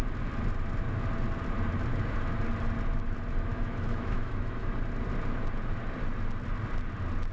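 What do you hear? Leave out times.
Car driving at slow road speed, its engine and tyre noise a steady low rumble.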